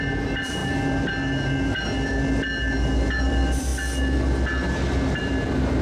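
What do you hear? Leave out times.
Bilevel commuter coaches rolling past on the rails, wheels clicking over the joints, with steady ringing tones above.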